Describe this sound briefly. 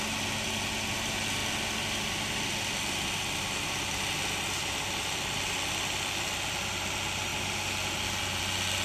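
Diesel engine of a tracked excavator running steadily at low speed as the machine creeps down a steep dirt slope, a constant low hum with no sudden knocks or revving.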